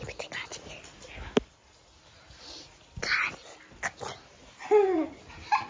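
Handling noise from a phone held close and moved about by a child: rustles and clicks, one sharp click about one and a half seconds in. A breathy burst follows, and near the end the girl makes a short voiced sound that dips and rises in pitch.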